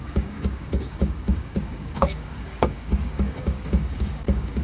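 Meat cleaver chopping roast meat on a thick round wooden chopping block: rapid, even dull thuds, about four strokes a second.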